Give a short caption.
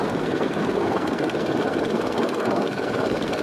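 Kubota RT140 walking tractors' single-cylinder diesel engines running steadily under load as they pull cultivators through a flooded paddy, with water churning around the cage wheels.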